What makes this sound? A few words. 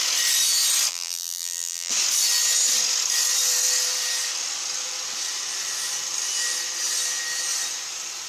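angle grinder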